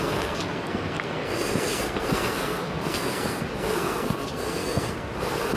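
A hiker breathing hard and fast, out of breath from the uphill climb, with footsteps scuffing on a gravel and stone-step path.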